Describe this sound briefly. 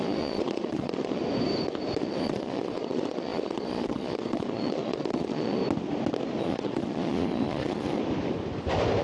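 Fireworks display: a rapid, unbroken barrage of bangs and crackling bursts.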